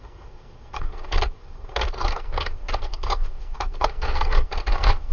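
Typing on a computer keyboard: quick, irregular key clicks that start about half a second in.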